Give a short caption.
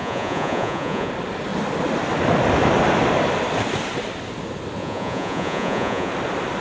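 Gulf of Mexico surf: waves breaking and washing up the beach.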